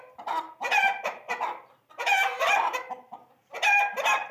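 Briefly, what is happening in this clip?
Chicken clucking.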